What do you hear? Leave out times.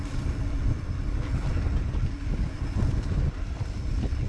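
Rumbling wind buffeting the camera microphone, together with the clatter of a mountain bike rolling fast down a bumpy dirt singletrack.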